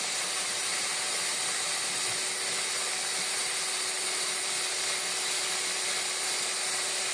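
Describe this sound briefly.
Mondial Prática 400 W stand mixer running at a steady speed, its twin beaters whisking a thin liquid batter; an even motor whine that does not change.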